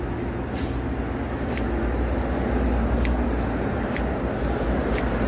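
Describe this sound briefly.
Knife whittling a wooden fishing-float body by hand.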